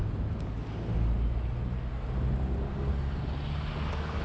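A motor vehicle engine running close by, a low steady hum that grows stronger about a second in, over street and wind noise.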